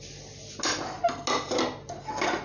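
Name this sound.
mixer grinder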